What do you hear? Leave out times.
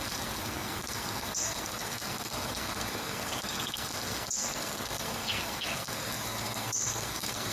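Black-bellied whistling duck ducklings peeping.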